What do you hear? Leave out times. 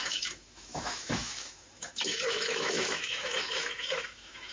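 Milk pouring from a carton into a Thermomix's stainless-steel mixing bowl, splashing in three uneven spells.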